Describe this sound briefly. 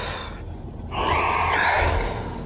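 A person breathing audibly close to the microphone, six or seven separate breaths, over a low rumble.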